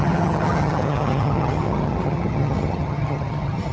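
Road traffic passing on a highway, a vehicle's noise loudest at the start and fading away.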